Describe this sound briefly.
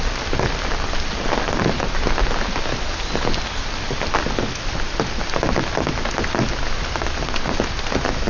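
Steady rain falling.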